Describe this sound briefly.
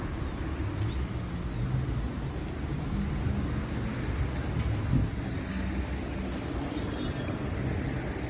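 City street ambience: a steady low rumble of road traffic, heard while walking along the street.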